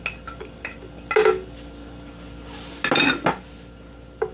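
Dishware clinking as chopped green onion is scraped off a plate into a stainless steel soup pot: light ticks of a utensil on the dish, then two louder ringing clinks, about a second in and again about three seconds in.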